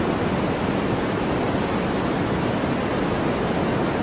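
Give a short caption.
Steady, unchanging white noise for sleep, weighted toward the low end so it sounds like a deep, even hush, with no breaks or changes in level.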